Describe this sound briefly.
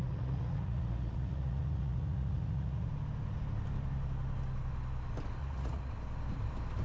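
Semi truck's engine running steadily, heard from inside the cab.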